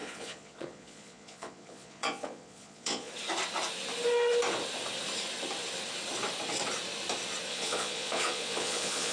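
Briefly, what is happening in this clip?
A spoon stirring and scraping a thick flour-and-oil roux in a stainless steel saucepan, with sharp clicks of the spoon against the pot.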